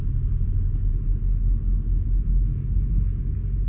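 Wind buffeting the camera microphone: a low, uneven rumble, with a few faint ticks.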